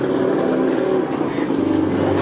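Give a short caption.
A bus engine running steadily under a murmur of people's voices.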